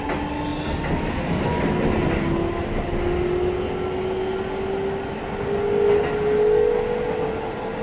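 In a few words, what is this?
train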